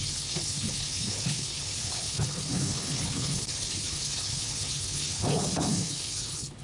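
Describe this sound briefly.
Potatoes frying in oil in an iron kadai, a steady sizzle, with a spatula stirring and knocking against the pan now and then.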